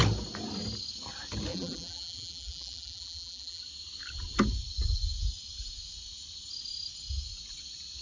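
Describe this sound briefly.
Crickets chirping in a steady, continuous high-pitched night chorus, with scattered knocks and rustles of handling over it.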